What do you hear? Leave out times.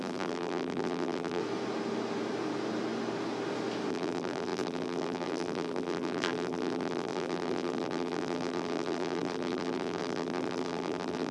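Steady hum of cooling fans and electrical equipment, with a low steady tone running under it.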